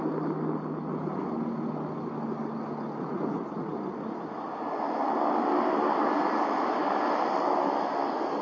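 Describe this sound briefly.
Aircraft engines running.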